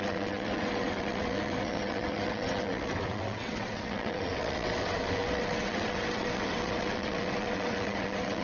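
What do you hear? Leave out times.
Heavy fire-brigade crane truck's diesel engine running steadily under load as it winches the overturned LPG tanker upright, its pitch dipping and recovering briefly a couple of times.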